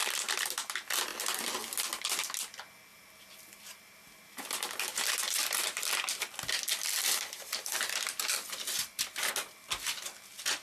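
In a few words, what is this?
plastic bag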